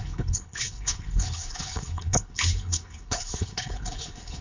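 Water dripping and splashing in a steel bowl, with short light clinks of metal, as wet rice is handled.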